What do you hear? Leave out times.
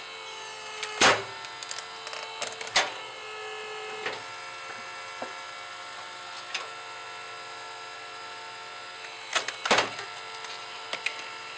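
6-ton electric log splitter running with a steady hum while its wedge is driven through a log. The splitting wood gives sharp loud cracks and knocks.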